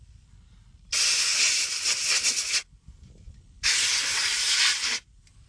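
Aerosol can of brake cleaner spraying in two long bursts of hiss, each over a second long, with a short pause between.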